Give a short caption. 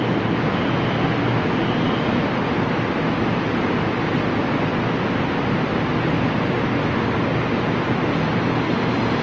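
CSR Zhuzhou 'AMY' light-rail train departing.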